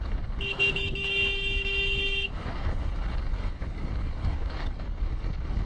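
A vehicle horn honks once, one steady tone lasting about two seconds, starting about half a second in. Underneath it runs a constant rumble of wind and road noise from a moving motorcycle.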